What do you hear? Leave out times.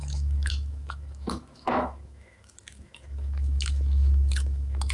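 Close-miked biting and chewing of dry, crunchy 'Punjab biscuit' clay pieces coated in a white khadi chalk paste.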